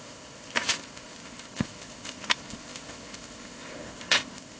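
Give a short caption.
Small metal engine parts and a hex key clicking and clinking as an old RC model glow engine is taken apart by hand.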